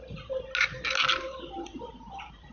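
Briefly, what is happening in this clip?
A small steel spoon stirring fish pieces in a wet paste inside a miniature clay pot: faint, scattered clicks and scrapes of the spoon against the clay with soft wet mixing sounds.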